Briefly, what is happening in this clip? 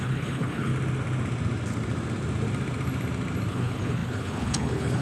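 Motorcycle engine running steadily, heard from the pillion seat.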